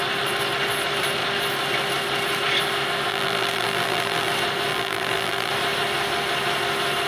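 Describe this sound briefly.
Metal lathe running under power with a steady, even hum from its motor and gearing while a single-point tool takes a threading pass on a tube for a tapered pipe thread.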